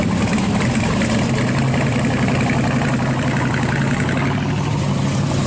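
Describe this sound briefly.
Classic American muscle cars and hot rods driving slowly past one after another, their engines idling and revving through the exhaust in a steady, continuous low rumble.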